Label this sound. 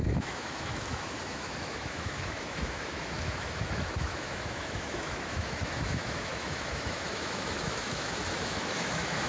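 stream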